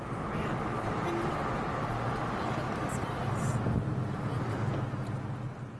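Steady road and engine noise inside a moving car's cabin, a low drone with tyre rumble, fading near the end.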